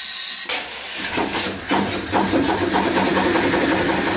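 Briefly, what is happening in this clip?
A few knocks.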